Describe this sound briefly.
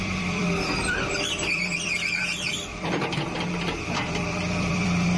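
Diesel engine of a Tata Hitachi 220LC excavator running steadily close by, with a constant high hydraulic whine; the engine note shifts as the machine works.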